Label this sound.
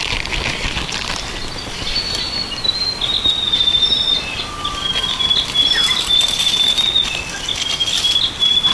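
aluminium foil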